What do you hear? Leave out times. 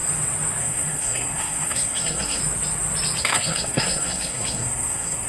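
Forest insect chorus: a steady, high-pitched shrill that runs on unbroken.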